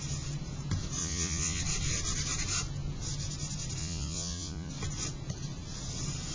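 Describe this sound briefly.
Charcoal stick scraping and rubbing on drawing paper in irregular shading strokes, over a steady low hum.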